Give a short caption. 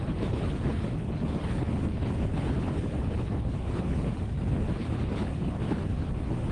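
Steady rush of wind and road noise from a moving car, with wind buffeting the microphone.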